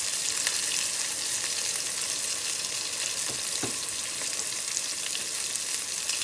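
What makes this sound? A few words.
frying food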